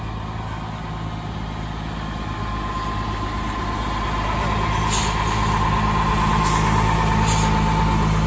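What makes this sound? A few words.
truck horn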